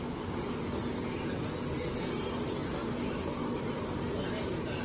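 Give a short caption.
Ahmedabad Metro train running on an elevated track, heard from inside the coach: a steady rolling rumble with a constant low hum.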